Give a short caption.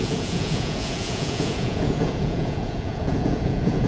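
A CR200J Fuxing push-pull passenger train, hauled by an FXD1J power car, passing close by. Its coaches' wheels make a loud, steady rumble on the track.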